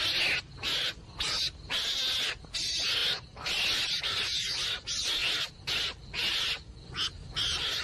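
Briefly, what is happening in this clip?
Recorded mongoose (garangan) lure call used to attract mongooses.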